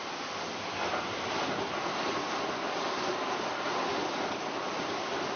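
Keihan 2600 series electric commuter train running past at close range: a steady, loud noise of its wheels on the rails.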